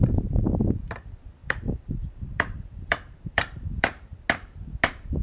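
A claw hammer driving a nail into a wooden board: about ten sharp metal-on-metal strikes at roughly two a second.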